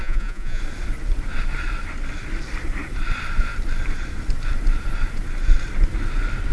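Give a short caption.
Wind buffeting on a bike-mounted GoPro microphone over the steady rumble of bicycle tyres on an asphalt path at riding speed.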